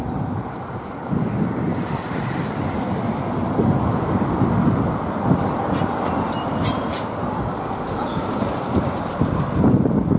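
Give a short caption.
Street ambience with wind buffeting the microphone, passing car traffic and people's voices. The sound changes abruptly a couple of times.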